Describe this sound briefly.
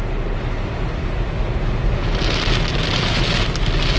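Water spray drumming on a car's windshield and roof, heard from inside the car in an automatic car wash, over a steady low hum.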